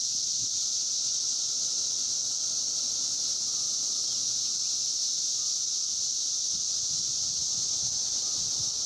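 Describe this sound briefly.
Chorus of periodical cicadas: a loud, steady, high-pitched buzzing drone that never breaks.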